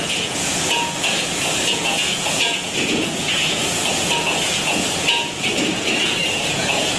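Noodles stir-frying in a steel wok over a gas flame: continuous sizzling, with a metal ladle scraping and clinking against the wok.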